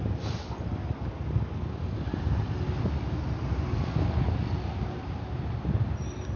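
Town-centre street traffic, vehicles passing, with wind rumbling on the microphone and a short hiss about half a second in.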